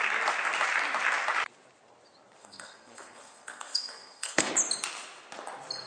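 Spectators applauding, cut off abruptly about one and a half seconds in. Then a table tennis rally: the celluloid ball clicks sharply off bats and table several times a fraction of a second apart, each hit with a short high ping.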